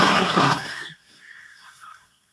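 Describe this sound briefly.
Liquid stock sloshing in a large aluminium cooking pot as a long metal ladle stirs it, in several bursts with short pauses between.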